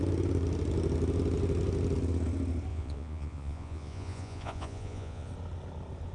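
Motorcycle engine idling with a steady low rumble, becoming quieter about two and a half seconds in.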